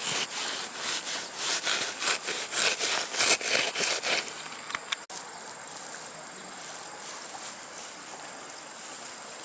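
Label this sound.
sand scraping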